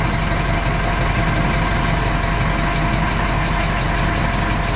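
Boat engine running steadily as the boat moves along, a low hum with a rapid, even throb that does not change, heard from inside the cabin.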